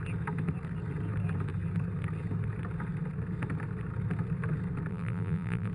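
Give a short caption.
Mountain bike rolling along, heard through a handlebar-mounted camera: a steady low rumble of tyres and wind on the microphone, with frequent small rattling clicks.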